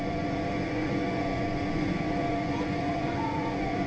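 Learjet 45's rear-mounted Honeywell TFE731 turbofan heard from inside the cabin during the climb-out just after takeoff: a steady rush with several steady humming tones.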